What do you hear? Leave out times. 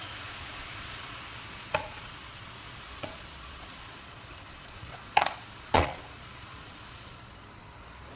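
Sliced mushrooms simmering in a little water in a stainless steel pan: a steady bubbling sizzle with a few sharp clicks.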